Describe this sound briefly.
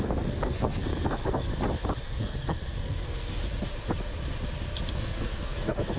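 Wind buffeting the microphone of a camera on a moving bicycle: a steady low rumble broken by frequent short knocks and rattles.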